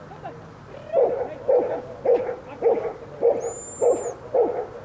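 A spitz-type hunting dog baying at a mounted bear: a run of seven steady barks, about two a second, starting about half a second in.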